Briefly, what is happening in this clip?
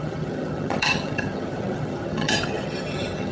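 A metal spoon clinking against a plate a few times as it cuts through a poached egg.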